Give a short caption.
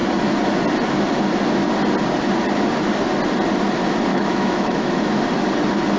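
Ohmiya OC-18 centerless grinder running, its 15 hp motor driving the grinding and regulating wheels with a steady, unchanging hum and whirr.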